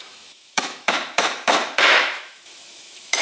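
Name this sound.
wooden boards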